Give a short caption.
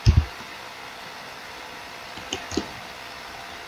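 Computer mouse and keyboard clicks at irregular intervals, many in quick pairs.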